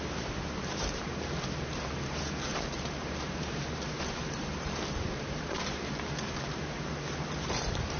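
Polyester backpack being handled: fabric rustling, with a few short clicks and jingles from its hardware, over a steady low hum.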